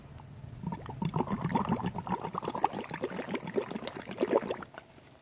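Compost tea being aerated by blowing through a drinking straw: uneven bubbling in the liquid for about four seconds. A short, sharp knock or clink comes near the end.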